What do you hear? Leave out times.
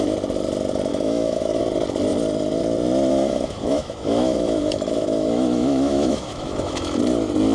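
Beta Xtrainer two-stroke dirt bike engine revving up and down as the bike is ridden along a dirt trail, the revs rising and dropping back again and again.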